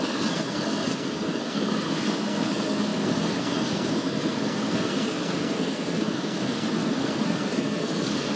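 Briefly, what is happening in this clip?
Claas Jaguar 980 forage harvester running steadily under load, chopping standing corn for silage with its 10-row Orbis header and blowing it into a trailer alongside.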